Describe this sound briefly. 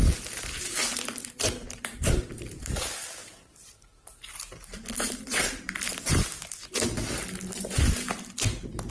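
Hands kneading, stretching and pressing a large mass of glossy slime mixed with floam beads: irregular sticky crackles, pops and squelches, with a couple of short pauses.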